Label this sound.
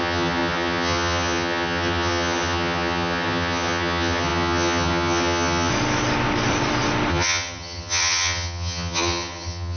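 spray can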